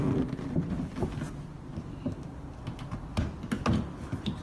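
A statue's cardboard box being opened from the top by hand: scattered light taps and clicks of the packaging, with two sharper knocks about three and a half and four seconds in.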